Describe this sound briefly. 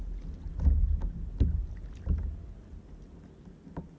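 Water lapping against a plastic sit-on-top kayak's hull, with many scattered light knocks and clicks.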